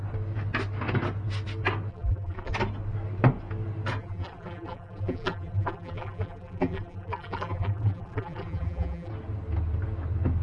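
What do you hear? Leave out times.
Irregular metallic clinks and knocks, as of metal parts and tools being handled, over a steady low hum.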